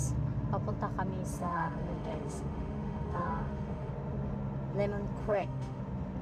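A woman talking over the steady low rumble of a car driving, heard from inside the cabin.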